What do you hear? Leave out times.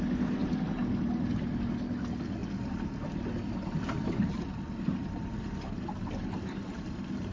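Honda outboard motor running at idle with a steady low hum, broken by scattered sharp knocks and clicks.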